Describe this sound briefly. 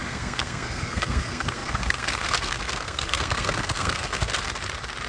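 Fishing boat running at speed across choppy water, powered by a Mercury Verado 250 outboard: a steady rush of wind and water over the engine, with frequent sharp crackles.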